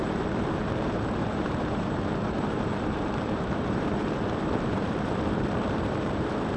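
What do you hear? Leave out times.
A radio-controlled Extra 260 model plane's motor and propeller, heard from a camera taped to its underside: a steady buzz under heavy wind rush.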